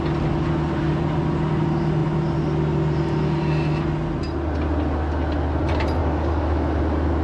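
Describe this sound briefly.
Bobcat E26 mini excavator's diesel engine running steadily under digging load, heard from inside the cab, with scattered clicks and knocks as the bucket works through rocky dirt.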